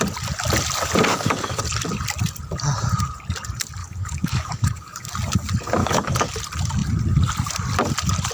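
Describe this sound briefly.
Seawater splashing and sloshing irregularly.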